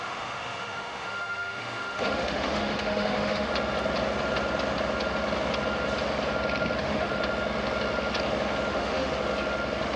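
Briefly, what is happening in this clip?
Liebherr T 284 mining haul truck: a steady high-pitched tone over a low hum.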